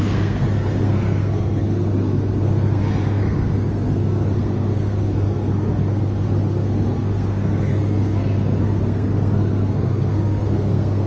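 Steady low hum, even in level throughout, with faint soft rustles of bed covers being handled.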